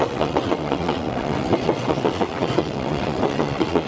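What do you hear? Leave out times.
Long container freight train passing, its wagon wheels rumbling steadily over the rails.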